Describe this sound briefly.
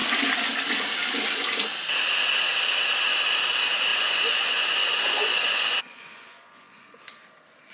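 Water poured from a plastic bowl into a large stainless steel stockpot.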